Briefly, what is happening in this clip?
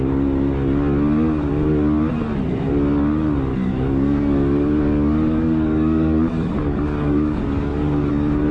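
ATV engine running under way, its revs rising and falling over and over as the throttle is worked.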